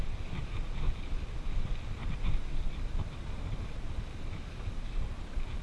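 Wind buffeting the microphone of a mountain bike's onboard camera while the bike rolls over a rough dirt road. Faint, rapid ticking of the rear freehub ratchet (catraca) runs under it, mostly in the first half.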